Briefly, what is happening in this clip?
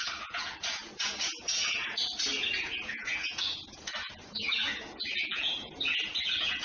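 Budgerigars chattering: a dense, unbroken run of warbles, chirps and squawks.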